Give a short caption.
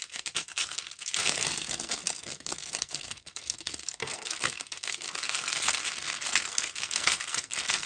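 Clear plastic bag crinkling and rustling as it is handled and pulled off a large flat plastic model kit part.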